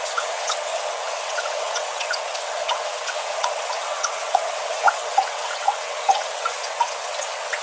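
Water drops falling into the shallow flooded water of an iris garden, faint plinks at irregular intervals, a few a second, over a faint steady hiss. No frogs are calling.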